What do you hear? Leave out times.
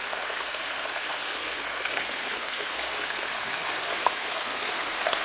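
A small forest stream running steadily over rocks.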